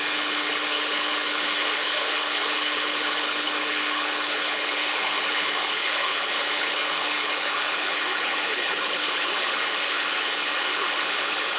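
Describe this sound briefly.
Four-spindle CNC router running, its spindles whining steadily as a bit machines a wood board.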